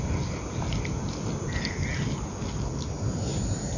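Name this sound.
cicada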